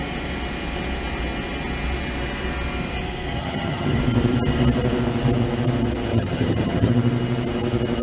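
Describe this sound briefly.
Ultrasonic cleaning tank running with its liquid-circulation pump: a steady machine hum.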